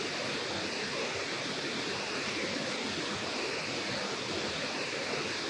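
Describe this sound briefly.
Steady rush of water pouring over a low dam's spillway, an even roar without a break.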